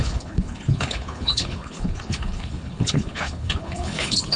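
Scattered knocks and clicks with water dripping and trickling, as a line or bait pen is handled over the side of a boat. A few short high chirps come near the end.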